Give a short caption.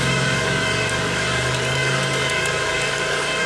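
Steady hum of a MIG welder's wire-feed motor turning the drive roll and pushing flux-core wire through the torch.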